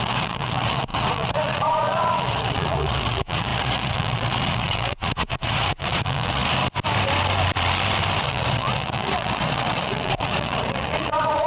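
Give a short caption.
Demolition derby cars' engines running and revving loudly in a steady mass of noise.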